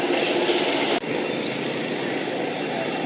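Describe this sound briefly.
Steady outdoor background noise.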